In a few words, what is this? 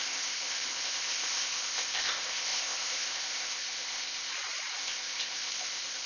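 frying food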